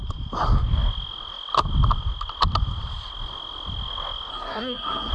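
Wind rumbling and buffeting on the microphone while a steady high-pitched insect trill runs behind it, with a few sharp clicks around two seconds and two and a half seconds in.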